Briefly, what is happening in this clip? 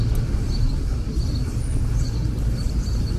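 Outdoor ambience on a walk.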